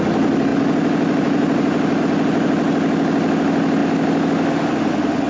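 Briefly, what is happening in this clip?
A 2000 Chevy Silverado's 5.3-litre V8 runs through straight-piped true dual exhaust with no mufflers. It idles steadily.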